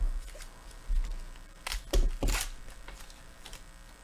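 Baseball trading cards handled by gloved hands: soft rustling and low thumps, with a few sharp clicks of card stock, three close together about two seconds in.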